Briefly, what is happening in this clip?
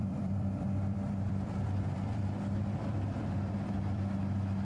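Kubota DC-60 rice combine harvester's diesel engine running steadily with a constant low hum as the machine cuts through the rice.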